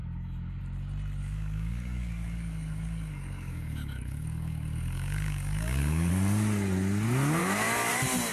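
Crossle sporting-trials car's engine working under load on a rough grassy climb. It runs fairly steadily at first, then from about five seconds in grows louder and revs hard up and down several times, falling away near the end.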